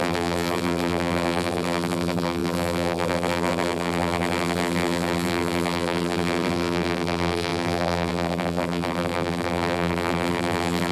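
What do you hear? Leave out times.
Freight train of tank cars and covered hopper cars rolling steadily past at close range, steel wheels running over the rails, with a faint steady high tone underneath.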